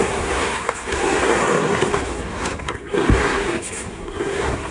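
Handling noise of a mini 3D printer's metal frame, rods and cables being turned and fitted together by hand: light rustling and scraping, with one dull knock about three seconds in.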